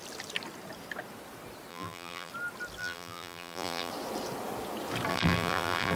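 Canoe paddle stroking through calm lake water, with water trickling and dripping off the blade, louder in the second half. A sharp knock comes about five and a half seconds in, and another near the end.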